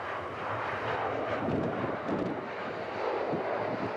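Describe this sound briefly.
Jet engines of an easyJet Airbus A319 landing on a wet runway and rolling out.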